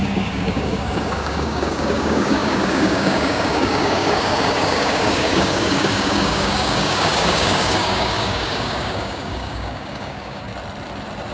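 OO gauge model Princess class steam locomotive and its coaches running on the layout's track: a steady rumble of the small motor and wheels on the rails, growing louder as the train passes close and fading as it runs away.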